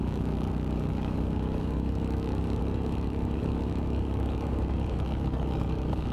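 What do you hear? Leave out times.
Motorcycle engine running while riding along a road, its pitch rising and falling slowly with speed, over a steady low road rumble.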